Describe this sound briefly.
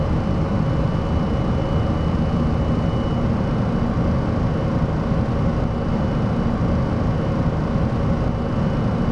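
Steady roar of a Boeing 737-400's CFM56-3 engines and rushing air, heard on the flight deck during the climb after takeoff, under a faint steady high whine.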